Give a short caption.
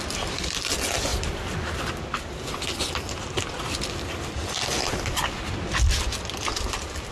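Rustling and scattered clicks of awning fabric, cord and a strap being handled as a bamboo pole is strapped under the awning's edge.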